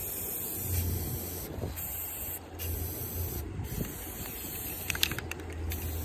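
Aerosol spray paint cans hissing in repeated bursts of a second or two, with short pauses between, as paint is sprayed onto the water surface for hydro dipping.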